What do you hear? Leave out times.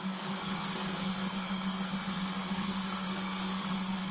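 Desktop CNC engraver running: its small DC spindle motor hums steadily at speed, with faint tones rising and falling as the stepper motors drive the head along its axes.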